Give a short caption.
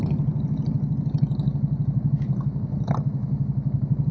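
Motorcycle engine running steadily at low road speed, heard from the rider's seat in a line of motorcycles.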